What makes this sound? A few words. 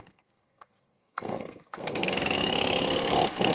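chainsaw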